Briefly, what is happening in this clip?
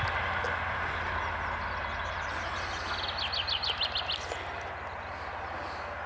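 A train that has just passed, its rumble fading steadily as it draws away, with a steady low hum underneath.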